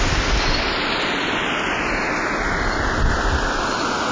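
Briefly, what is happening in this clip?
A steady rush of surf-like noise whose brightness sweeps slowly.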